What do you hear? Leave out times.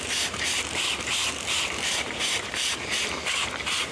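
A hand spray bottle of scent-killer spray being squeezed over and over.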